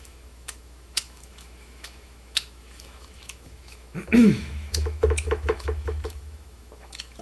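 Wooden chopsticks clicking a few times against plastic takeout trays, then about halfway through a short, louder stretch of mouth noises and chewing as food is eaten.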